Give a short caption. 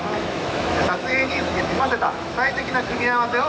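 A presenter talking, over a steady hum from several DJI quadcopters hovering: an Inspire 2, a Mavic Pro and a Phantom 4 Pro.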